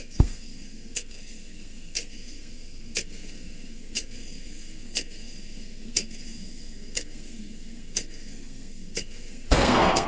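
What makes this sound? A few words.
clock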